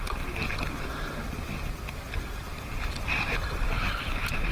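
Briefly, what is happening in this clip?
Fishing reel cranked in three short spells while a hooked fish is played from a boat, over a steady low rumble, with a few sharp clicks.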